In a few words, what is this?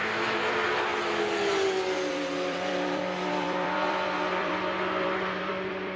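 motorcycle engine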